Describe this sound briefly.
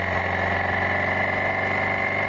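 Maverick flying car's rear-mounted engine idling.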